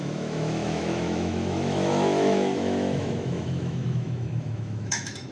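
A motor vehicle's engine nearby, rising in pitch as it speeds up to a peak about halfway through, then falling and fading. A few sharp metal clinks come near the end.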